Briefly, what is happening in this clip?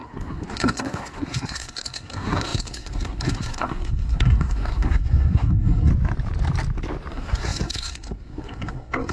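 Irregular metallic clinking and scraping of climbing gear as it is handled and moves during the climb.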